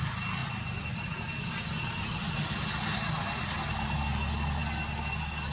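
Low, steady engine rumble of a running motor, dropping in pitch about three and a half seconds in, with a thin steady high-pitched whine above it.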